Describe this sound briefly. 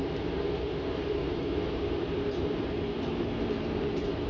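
Scania N230UD OmniCity bus heard from inside the saloon while under way: the five-cylinder diesel engine drones steadily over road and body noise.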